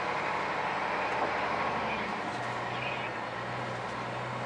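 Scania truck's diesel engine running at low speed as the lorry creeps slowly onto a ferry. Its note shifts about halfway through, and there is a small knock a little before that.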